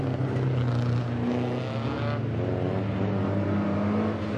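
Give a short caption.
Race car engines running and revving as cars pass on a gravel track. It is loud throughout, with the pitch rising and falling as the cars accelerate and go by.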